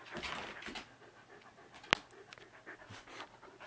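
Shetland sheepdog panting close to the microphone, with one sharp click about halfway through.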